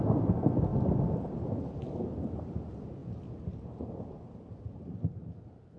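Rolling thunder: a low rumble with a few sharp crackles, fading steadily away to nothing.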